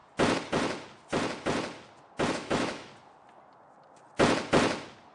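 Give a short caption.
Staged gunfire.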